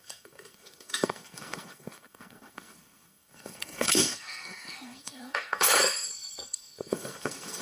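Metal stunt-scooter parts being handled and knocked together: scattered light knocks, a sharp clank about four seconds in, and a second clank over a second later that rings briefly with a metallic tone.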